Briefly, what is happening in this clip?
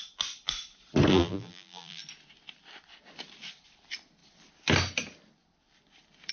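A hammer tapping a pin punch against a small steel part of a Bridgeport variable speed milling head, knocking it apart: irregular groups of quick light metal taps with a few heavier blows between them.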